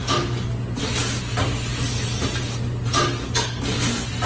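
Plastic ink dampers being pulled off a printhead and handled: a series of short clicks and rustles over a steady low hum.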